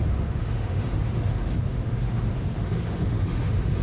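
Road and engine noise inside a moving car's cabin: a steady low rumble with hiss over it, and a faint, brief high swish about every second and a half.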